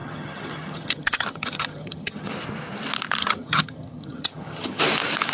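Firecrackers going off: an irregular series of sharp cracks and pops, a dozen or so spread out, with a denser crackling stretch about four and a half seconds in.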